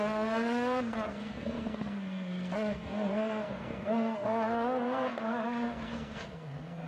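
Peugeot 207 S2000 rally car's two-litre naturally aspirated four-cylinder engine running hard at high revs as it drives past, its pitch climbing and dropping back several times with gear changes and lifts. The sound eases somewhat near the end as the car pulls away.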